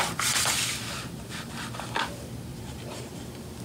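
A page of a softcover picture book being turned by hand: a brief papery rustle and flap in the first second, then a faint click about two seconds in.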